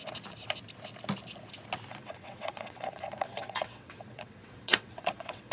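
Phillips-head screwdriver turning out a screw through a hole in a tow mirror's shattered lower glass: a run of quick small clicks and scratches as the tip grinds in the screw head and rubs the broken glass, with a few sharper clicks near the end.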